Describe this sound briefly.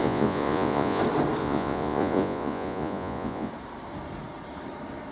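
Southeastern electric multiple-unit trains passing through the station: steady rolling noise with wheels clattering over rail joints, first from a Class 465 Networker.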